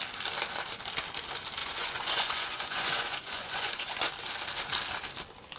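Plastic packaging bag crinkling and rustling as it is handled and pulled open, an irregular run of sharp crackles.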